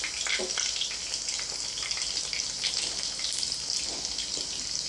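Marinated chicken pieces shallow-frying in hot coconut oil on a low flame: a faint, steady sizzle with scattered small crackles.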